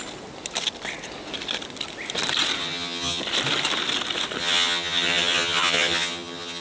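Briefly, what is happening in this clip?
Salad greens being picked by hand: leaves rustling, crinkling and snapping off in small irregular crunches. A bird gives a few short rising chirps now and then.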